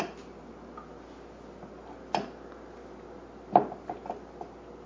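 Light clinks and knocks of a utensil against a mixing bowl as dressing is scooped out. Three separate knocks come a couple of seconds apart, the loudest about four seconds in, followed by a few lighter ticks.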